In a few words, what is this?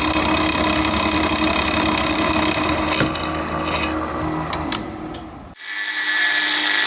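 angle grinder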